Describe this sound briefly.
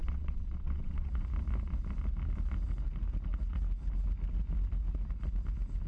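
Onboard sound of an electric Power Racing Series kart driving at speed: a loud, steady low rumble with fast rattling from the car and camera mount over the pavement, and wind on the microphone.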